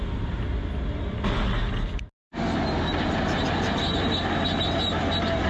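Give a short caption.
Volvo excavator's diesel engine and hydraulics running steadily, heard from inside the cab while it digs a trench.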